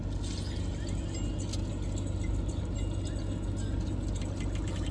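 Car air conditioning and engine running with a steady hum and blowing noise, with faint crunchy chewing of fried shrimp over it.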